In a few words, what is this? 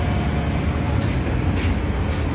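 vehicle engine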